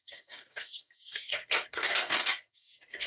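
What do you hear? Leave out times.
Sheet of paper being handled, rustling and crinkling in a run of short bursts.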